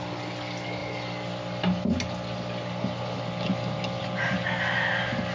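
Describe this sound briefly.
A steady low mechanical hum, like a small motor running.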